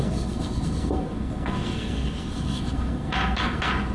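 Chalk writing on a blackboard: a few faint scratching strokes, then a quick run of several sharp chalk taps and scrapes near the end, the loudest sounds here.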